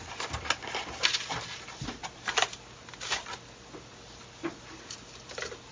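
Small cardboard box and paper packaging being handled and opened by hand: scattered light rustles, taps and clicks at an irregular pace.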